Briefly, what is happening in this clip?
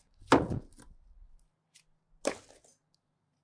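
Concrete sidewalk slabs being broken up with hand tools. About nine sharp cracking strikes land irregularly.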